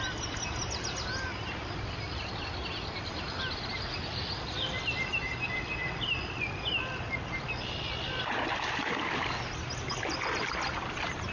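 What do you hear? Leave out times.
Outdoor riverside ambience: a steady hiss with songbirds chirping throughout.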